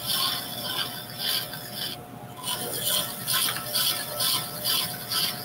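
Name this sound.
trimming tool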